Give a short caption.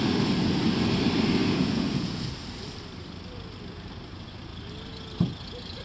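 Nissan Patrol Y61 engine revving in long surges as its wheels spin in deep mud, with the hiss of the spinning tyres throwing mud.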